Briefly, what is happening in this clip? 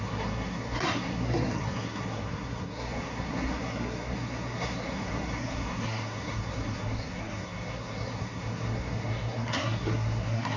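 Diesel engines of Komatsu mini excavators running steadily as they dig, with scattered sharp knocks and clanks from the bucket working the earth and stones.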